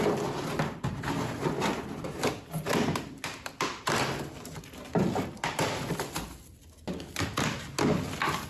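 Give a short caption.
Chunks of dry ice poured from an aluminium pot, clattering and thudding in quick irregular knocks onto a car's bare steel floor pan.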